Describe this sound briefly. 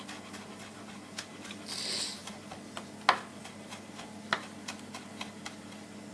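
Chef's knife crushing and mincing a garlic clove on a plastic cutting board.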